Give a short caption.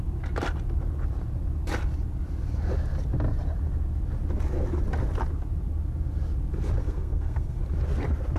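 Scattered knocks, clicks and rustles of items being handled and moved around inside a car, over a steady low rumble.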